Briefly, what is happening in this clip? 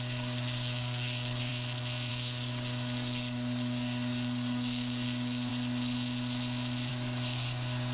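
Electric motor and propeller of an E-flite Apprentice S 15e RC trainer plane in flight, heard from on board: a loud, steady drone with a whine at a constant throttle, over a hiss of rushing air.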